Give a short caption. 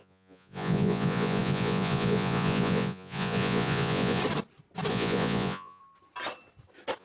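Hand saw cutting a workpiece clamped in a bench vise.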